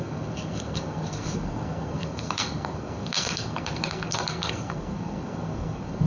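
A small paper candy-kit packet being torn open and crinkled by hand, a quick run of crisp ticks and rustles lasting about a second and a half, then a soft knock near the end.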